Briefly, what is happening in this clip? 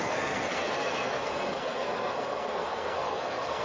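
Freight train cars rolling past, their wheels clacking steadily over the rail joints.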